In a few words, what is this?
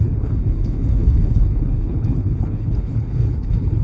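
car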